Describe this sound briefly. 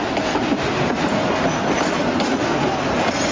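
Steam locomotive chuffing out of a tunnel.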